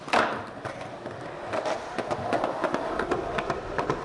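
Skateboard on concrete: a sharp clack of the board hitting the ground about a third of a second in, then the wheels rolling over the concrete with scattered small clicks.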